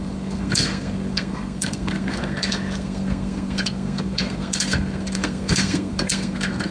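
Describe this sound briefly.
Irregular sharp metallic clicks and ticks as a screw and nut are turned by hand in the sheet-steel corner of a metal typewriter table leg, over a faint steady hum.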